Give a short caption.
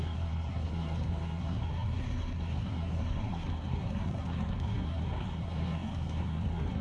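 Bobcat 443 skid-steer loader's engine running steadily, heard from the operator's cab.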